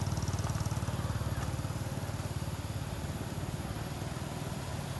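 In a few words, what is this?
vehicle engine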